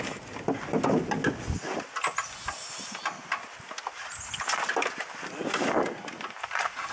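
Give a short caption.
Irregular clinks, clicks and knocks of a 3/8 in socket wrench working against metal while it is fitted onto the serpentine belt tensioner, with ratchet clicks among them.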